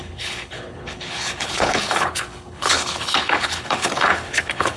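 Paper sketchbook pages being handled and turned: quiet rustling with short sharp flicks and taps, a couple about two seconds in and more frequent through the second half.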